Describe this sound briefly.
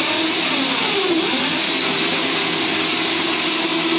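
Handheld electric drill running, its bit boring a screw hole through a number plate.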